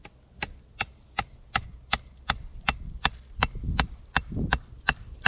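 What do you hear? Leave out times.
Hatchet striking the top of an upright wooden stake, driving it into the earth with quick, even blows.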